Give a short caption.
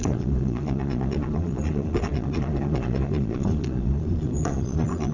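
A coin scraping the scratch-off coating from a paper lottery ticket.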